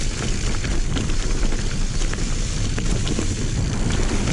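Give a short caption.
Wind rushing over the microphone with the rumble and clatter of a mountain bike descending a rough dirt singletrack: tyres on dirt and frequent small rattles from the bike.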